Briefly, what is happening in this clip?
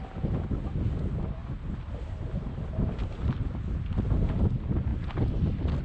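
Wind buffeting the microphone in a low, uneven rumble, with road traffic passing.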